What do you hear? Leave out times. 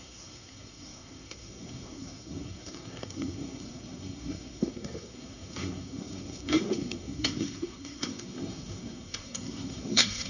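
A cow being hand-milked into a steel vessel: milk squirting in uneven spurts into the milk already collected.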